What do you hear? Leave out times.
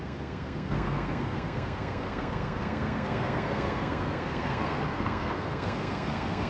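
Steady road traffic noise, a continuous rush with no voices.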